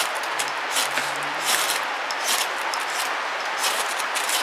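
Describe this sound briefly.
Ferrocerium rod being struck hard and repeatedly with a striker, throwing sparks onto sycamore feather-stick curls.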